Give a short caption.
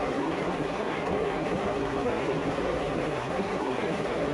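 EMD WDP4B diesel locomotive (16-cylinder two-stroke engine) passing at speed.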